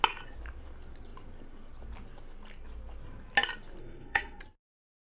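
A spoon clinking against a plate four times during a meal: two quick clinks at the start and two more a little after three and a half seconds in. A low room background runs under them, and the sound cuts off abruptly near the end.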